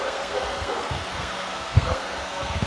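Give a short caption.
Steady background hiss of room tone, with a few faint, irregular low thumps.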